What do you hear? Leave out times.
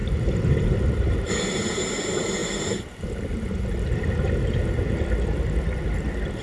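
Diver breathing underwater through a vintage Phoenix double-hose scuba regulator: three long breaths of bubbling rumble and hiss.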